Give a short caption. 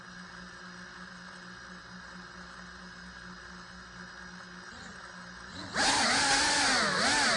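Silence.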